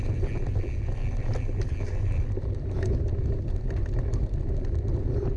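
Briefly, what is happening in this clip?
Mountain bike being ridden at speed: a steady rush of wind on the microphone and tyre rumble, with now and then a short click or rattle from the bike.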